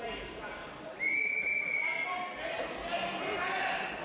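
A referee's whistle blown once, a steady high note lasting about a second, over spectators' voices and shouts.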